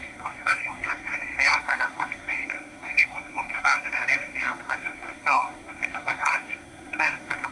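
Podcast speech demodulated by a homebrew 40 m single-sideband superhet receiver with high-side VFO injection, playing through its small loudspeaker: a thin, narrow-band voice with little bass and a steady hum tone under it.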